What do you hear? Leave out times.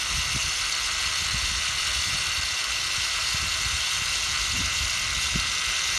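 DeWalt rotary polisher running steadily at about 1,000–1,400 RPM, turning a flex shaft whose small polishing head buffs a powder-coated wheel: a constant whine. Irregular low gusts of wind buffet the microphone.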